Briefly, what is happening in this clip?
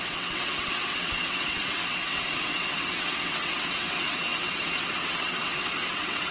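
Band sawmill running: steady machine noise with an even high-pitched whine.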